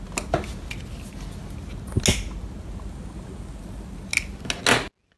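A few light taps of tealight candles set down on a wooden desk, and sharp clicks of a pocket lighter being struck to light them, the loudest about two seconds in and two more near the end. The sound then cuts out abruptly.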